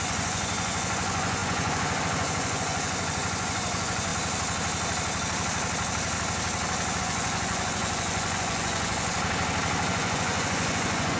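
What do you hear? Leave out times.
Large log bandsaw running and cutting a slab from a teak log: a steady, unbroken machine drone with the constant hiss of the blade in the wood.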